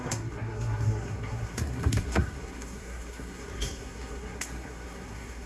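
Small metallic clicks and clinks from metal chain-mail rings and a hand tool being worked during mesh repair, several in the first half and the loudest about two and a half seconds in, over a steady low hum.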